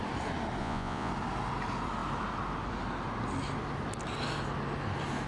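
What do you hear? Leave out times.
Street traffic: cars passing on a multi-lane road over a constant low rumble.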